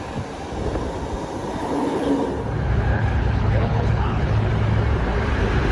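A BART train pulling into the station platform, then the loud, steady low rumble of riding inside a moving BART car, which sets in about three seconds in.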